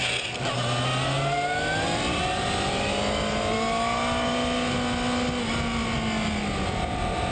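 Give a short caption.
Yamaha FZ6 Fazer's inline-four engine at racing speed, its pitch climbing and falling again and again as the rider accelerates, shifts and eases off for corners.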